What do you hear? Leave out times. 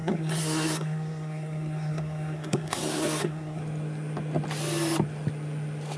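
Cordless drill with a Phillips bit driving screws through a plastic gear track into a hard plastic kayak hull.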